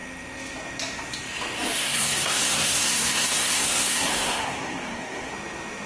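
Sub-ohm vape with a dual-coil 0.13 ohm build on a Quasar rebuildable dripping atomizer being fired. A click comes about a second in, then the coils sizzle and air is drawn through the atomizer in a loud, steady hiss for about three seconds before it fades.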